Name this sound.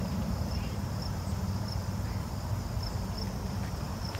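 cricket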